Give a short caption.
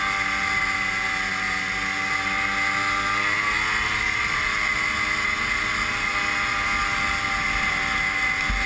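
Vintage snowmobile's two-stroke engine running under way at a steady cruising speed, over a steady rush of wind and track noise.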